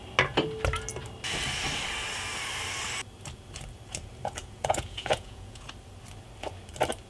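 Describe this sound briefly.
Kitchen sounds of making mitarashi dango.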